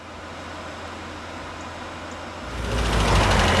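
Hindustan Ambassador car engine running, growing clearly louder about three seconds in.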